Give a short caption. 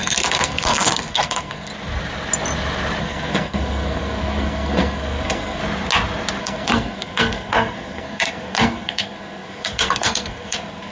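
A car tyre crushing brittle objects, a plastic toy pistol among them: three bursts of sharp cracking and snapping, over the low steady running of the car's engine.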